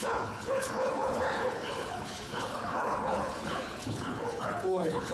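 Several people talking indistinctly at a moderate level, with short pauses and no clear single speaker.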